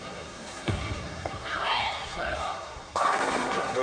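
A bowling ball drops onto the lane with a thud about a second in, rolls down it, and crashes into the pins a little after three seconds in, the pins clattering on through the end: a strike.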